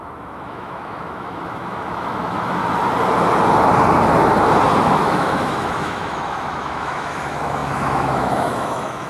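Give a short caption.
Road vehicles driving past, three passes that each swell and fade away.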